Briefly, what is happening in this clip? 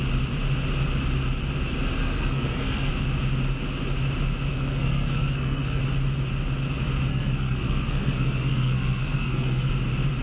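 Single-engine light airplane's piston engine and propeller droning steadily in flight, heard inside the cockpit.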